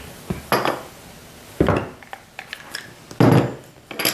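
A rolling pin pressed and rolled over fondant on a plastic texture mat, with several dull knocks and thumps as it works across the sheet; the loudest comes about three and a half seconds in.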